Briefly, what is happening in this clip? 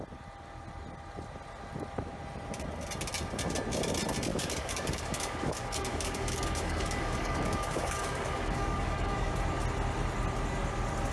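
DBR-class diesel-electric locomotive's engine working as the loco pulls away light past the platform.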